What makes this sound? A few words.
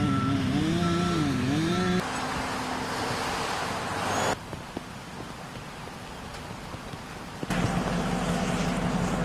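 engine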